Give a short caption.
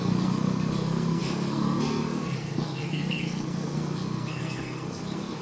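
Honey bees humming around a swarm cluster hanging from a branch.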